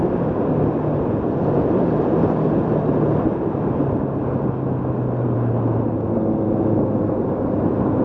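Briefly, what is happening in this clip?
Motorcycle engine pulling up a climb.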